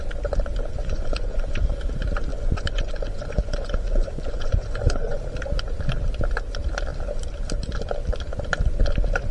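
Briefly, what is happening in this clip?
Underwater sound picked up by a snorkeller's camera.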